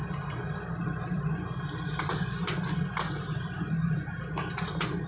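Socket wrench turning the flywheel bolts tight: a handful of short metallic clicks and clinks at irregular moments, over a steady low hum.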